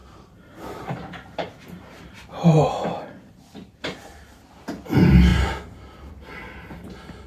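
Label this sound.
breathing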